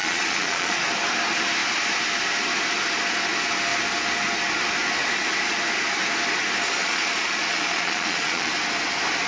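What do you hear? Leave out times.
Large sawmill band saw running steadily while a soft-wood log is fed through the blade, the saw's drive engine running under it. The noise holds one even level, with a steady whine through it.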